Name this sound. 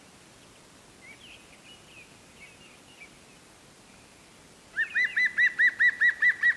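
bird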